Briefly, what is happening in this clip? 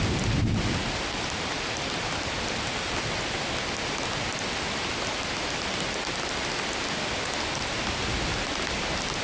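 Steady rain falling, with fine patter of drops, as part of a thunderstorm recording.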